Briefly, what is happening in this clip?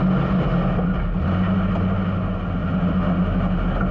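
Street stock race car's V8 engine heard from inside the cockpit, running hard around a dirt oval, its pitch rising and falling through the corners.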